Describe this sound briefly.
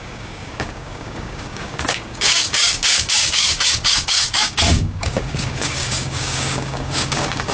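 Ryobi cordless impact driver driving screws into cedar ceiling boards in five short bursts of rapid hammering clatter over a motor whine. A couple of sharp knocks on wood come between bursts.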